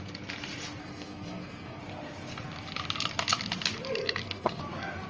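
A cat eating chicken and raw fish out of a plastic bag: crinkling of the bag and quick clicks of chewing, busiest in the second half, over a steady low hum.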